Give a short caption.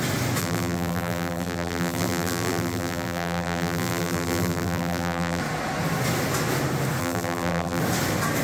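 Vertical form-fill-seal packaging machine running.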